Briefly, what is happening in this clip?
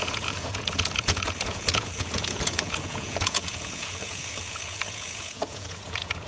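Bicycle tyres rolling over a gravel road: a steady rumble of rolling noise with many scattered crackles and ticks from loose stones.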